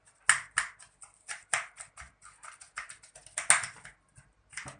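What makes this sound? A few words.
knife chopping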